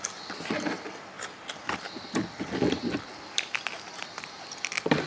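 Eating by hand: irregular chewing and mouth sounds, with small scattered clicks and rustles of fingers in rice on the plate.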